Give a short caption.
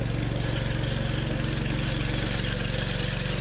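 Small gasoline engine of a walk-behind power trowel running steadily while troweling fresh concrete, with three brief gaps where the sound cuts out.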